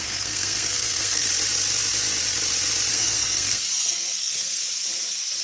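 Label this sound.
steam locomotive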